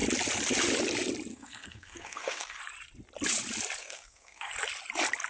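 Shallow water splashing and sloshing around a bamboo polo fish trap worked by hand, in irregular bursts, with one sharp splash about three and a half seconds in.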